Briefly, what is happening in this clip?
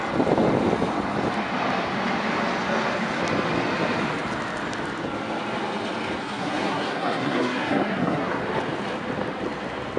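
Heavy snowplow dump truck driving past close by, its diesel engine running and its front plow blade pushing snow along the road in a continuous rushing scrape.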